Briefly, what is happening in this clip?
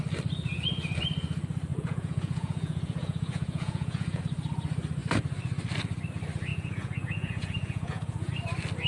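Birds chirping in short calls over a steady low mechanical hum.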